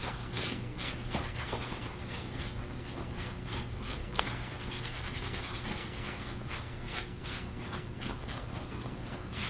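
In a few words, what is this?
sponge rubbing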